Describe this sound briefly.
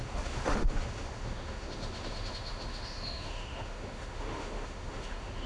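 Shallow river water flowing over rocks, a steady rushing.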